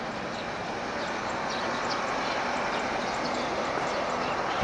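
Road traffic noise that swells slowly as distant trucks come up the road, with short, scattered bird chirps over it.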